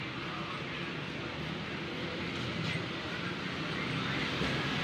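Street traffic noise: a motor vehicle's engine running, growing louder toward the end.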